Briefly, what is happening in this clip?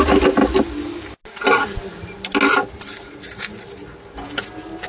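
Rapid metallic clicking and rattling of steel nuts and washers being run down a threaded rod and tightened with an adjustable wrench, in several bursts with short pauses between.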